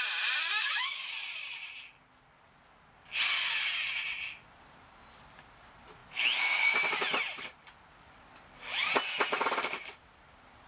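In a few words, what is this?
electric drill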